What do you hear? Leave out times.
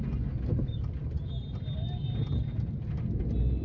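Road traffic on a waterlogged street: a steady low rumble of vehicle engines and tyres.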